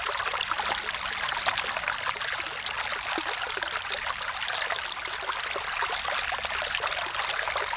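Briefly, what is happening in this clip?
Small shallow stream pouring over and around stones in a short cascade, a steady, unbroken splashing rush of water.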